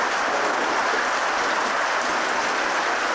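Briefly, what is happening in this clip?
Heavy rain falling steadily on a street and roofs.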